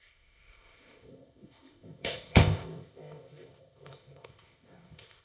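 A hinged closet door pushed shut, closing with two loud knocks in quick succession about two seconds in.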